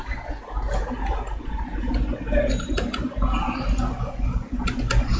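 Computer keyboard keys and mouse buttons clicking at irregular intervals while code is entered in an editor, over a low steady hum.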